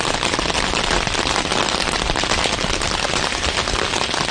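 Steady rain falling on shallow floodwater: a dense, even patter of drops.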